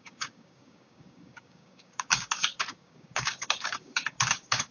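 Computer keyboard keys clicking: two taps, a pause of nearly two seconds, then a quick run of keystrokes as a password is typed.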